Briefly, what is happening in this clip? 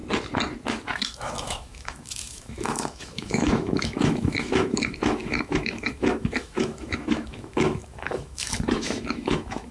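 Close-miked eating: biting and chewing of mint chocolate ice cream cake and a cookie-topped ice-cream waffle, with many quick, crisp crunches and chewing sounds.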